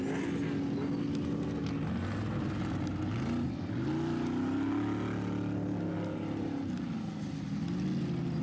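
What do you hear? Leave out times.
Ultra4 off-road racing buggy's engine revving hard, its pitch climbing and dropping again and again as the throttle is worked over the jumps of a dirt course.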